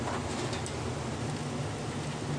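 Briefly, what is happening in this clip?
Hot oil in a large deep-frying pan sizzling steadily as battered pieces fry, with a few sharp clicks on top.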